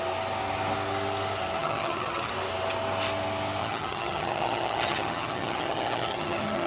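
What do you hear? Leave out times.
Hart bagless upright vacuum cleaner running steadily on carpet.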